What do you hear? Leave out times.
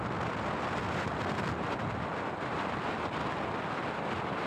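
Strong wind rushing over the microphone on top of a vehicle moving at road speed, with the vehicle's running noise underneath.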